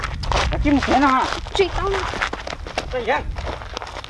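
Raised human voices calling out in short, pitch-swooping cries during a struggle, over a low wind rumble on the microphone.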